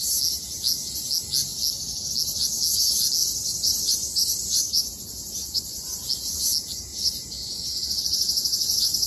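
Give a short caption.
Ryukyu large brown cicadas (Graptopsaltria bimaculata) singing in a continuous high, sizzling buzz.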